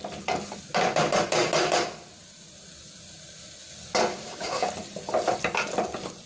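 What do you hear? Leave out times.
A spatula scraping and knocking against an aluminium pressure cooker as a spiced onion-tomato masala is stirred while it fries, over a steady sizzle.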